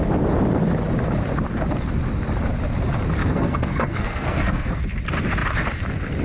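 Wind buffeting the camera microphone on a fast mountain-bike descent, with the bike clattering and tyres rattling over rough trail.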